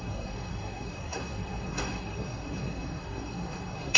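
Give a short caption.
Clear glass plates clinking as they are handled in a stack on a wire display rack: a few light clinks.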